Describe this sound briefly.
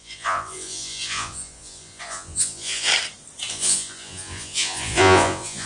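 Whole spices tipped from a plate into hot oil in a nonstick kadai and stirred with a wooden spatula: a run of clicks and clinks of the spices, plate and spatula against the pan.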